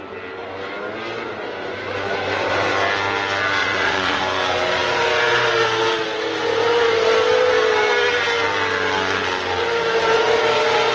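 World Superbike race motorcycles running at high revs as a group goes by. Several engine notes overlap, rising and falling, and the sound grows louder over the first few seconds as the bikes approach, then stays loud.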